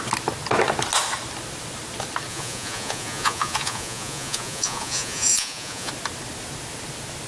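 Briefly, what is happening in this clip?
Polaroid Land Camera Model 250 being handled: irregular sharp clicks and clacks from its back and mechanism being opened and worked, with a few louder single snaps.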